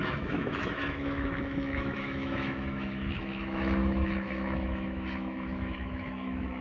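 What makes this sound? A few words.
diesel locomotive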